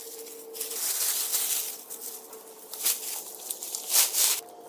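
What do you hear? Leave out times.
Dry leaves rustling and crackling in repeated bursts as they are gathered and dropped in armfuls, after a few sharp knocks of bamboo poles earlier on. A steady faint hum lies underneath.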